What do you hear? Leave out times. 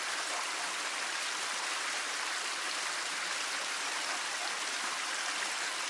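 Mountain stream flowing steadily over small rock cascades, a constant even rush of water.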